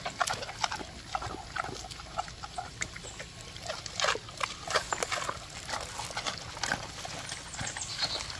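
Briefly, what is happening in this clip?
A sow and her piglets feeding on treats: pig grunts and short high squeals over constant chewing, snuffling and rooting in the dirt.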